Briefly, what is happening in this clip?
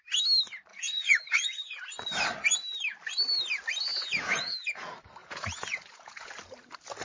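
Beluga whales calling in air with their heads raised above the water.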